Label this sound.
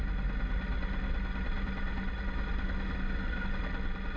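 motorcycle engine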